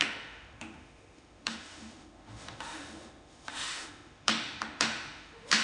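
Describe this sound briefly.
Chef's knife chopping carrots on a plastic cutting board.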